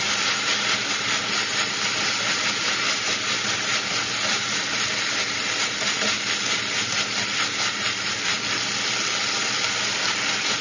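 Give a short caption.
Eggplant, sausage slices and shiso leaves sizzling in oil as they are stir-fried in a pan.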